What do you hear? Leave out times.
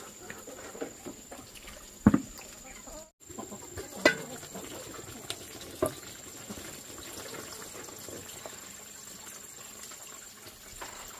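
Chickens clucking, among scattered rustling and a couple of sharp knocks, over a thin steady high-pitched tone.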